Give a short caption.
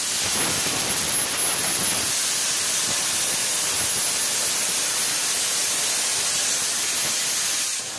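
Hypertherm MAXPRO200 plasma torch on a CNC gantry table cutting metal plate.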